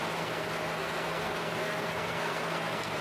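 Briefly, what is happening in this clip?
Eagle Industries Max 20 industrial ventilation fan running at full speed, very loud: a steady rush of air over a constant motor hum.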